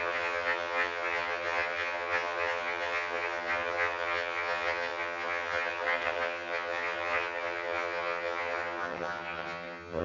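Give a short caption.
Large audience applauding.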